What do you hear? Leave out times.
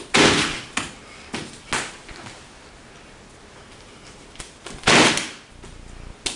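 A series of sharp knocks and slaps in a small echoing room.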